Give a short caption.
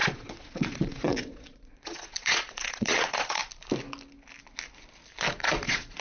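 Clear plastic stretch wrap crinkling and tearing in irregular bursts as it is pulled and handled around steel press parts.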